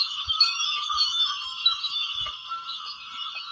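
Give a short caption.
Bells on a pair of plough oxen jingling steadily as the team pulls the plough, fading as the oxen move away.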